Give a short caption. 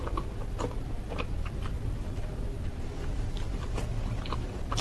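Close-miked wet mouth sounds of a person eating soft, syrup-soaked orange rasgulla (kamalabhog): scattered small clicks and smacks of chewing.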